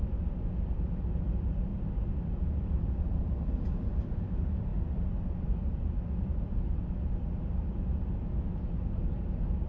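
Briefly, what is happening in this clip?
Steady low rumble of a car running.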